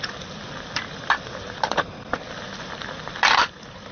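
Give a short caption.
Ramen broth boiling in a small pot: a steady bubbling hiss, broken by a few sharp clicks and knocks, the loudest late on.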